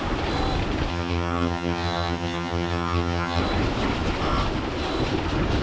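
A heavy machine running steadily and loudly, with a faint clatter that comes round about every second and a half.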